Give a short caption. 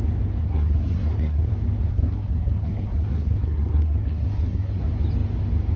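Hunslet diesel shunting locomotive running as it moves slowly along the track: a steady low engine rumble with a constant hum.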